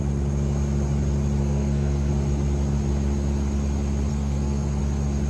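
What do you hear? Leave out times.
Cabin drone of a Dash 8-Q200 turboprop airliner in flight: a steady, loud low hum of several stacked tones from its propellers and engines.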